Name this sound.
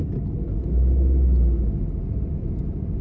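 waterfall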